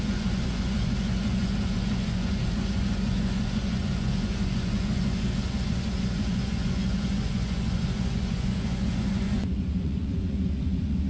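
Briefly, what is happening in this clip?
The custom 1950 Ford F1 pickup's V8 engine idling steadily.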